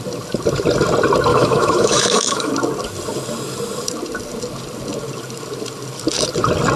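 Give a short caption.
Scuba diver breathing through a regulator underwater.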